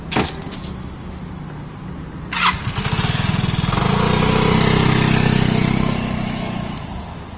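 Vespa Primavera scooter engine picking up under throttle as the scooter pulls away at walking pace. It swells and then fades as the scooter rides off. A sharp click comes about half a second in.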